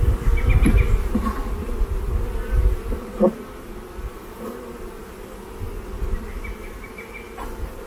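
Honey bees buzzing around an open hive box in a steady hum, with a few short clicks and knocks from a hive tool working the wooden frames.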